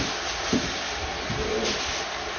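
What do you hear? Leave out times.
Scattered knocks and clicks of kitchen work as food is prepared.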